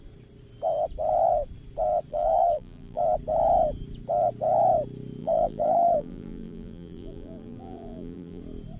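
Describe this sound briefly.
Spotted dove cooing.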